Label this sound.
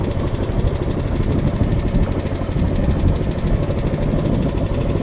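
boat engine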